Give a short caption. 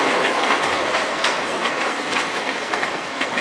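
Freight train cars rolling past close by, steel wheels clicking over the rail joints, fading steadily as the tail end of the train goes by.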